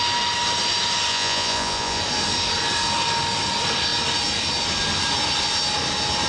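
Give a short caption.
Tupolev Tu-154 airliner's rear-mounted jet engines running as it rolls out and slows on the runway after touchdown: a steady whine over a continuous rush of jet noise.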